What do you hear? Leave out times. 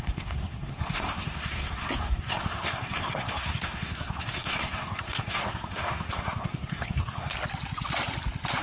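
Water sloshing and trickling as a net is worked through dense water hyacinth by people wading in a pond, with frequent sharp clicks and rustles from the plants and a low rumble underneath.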